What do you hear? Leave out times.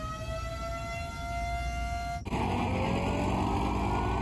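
Air raid siren sounding the 10 pm curfew.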